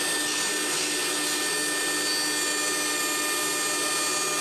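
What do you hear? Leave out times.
CNC router spindle milling a wooden column turning on the rotary axis: a steady high whine over the hiss and rasp of the cutter in the wood.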